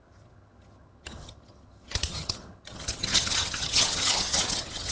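A foil trading-card pack being torn open and crinkled by hand: a short rip about a second in, another about two seconds in, then loud continuous crinkling of the foil wrapper from about three seconds in.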